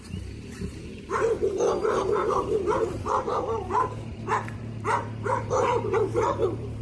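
Dogs barking repeatedly, about two barks a second, starting about one and a half seconds in. A steady low hum runs underneath and grows louder near the end.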